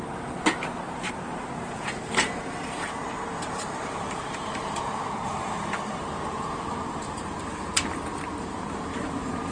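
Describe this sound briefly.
Steady background noise with a faint hum, broken by a few sharp clicks and knocks.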